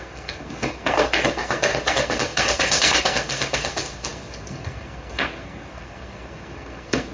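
A deck of tarot cards being shuffled by hand: a quick run of soft flicking clicks lasting about three seconds, then a few single taps, the last as a card is laid on the table near the end.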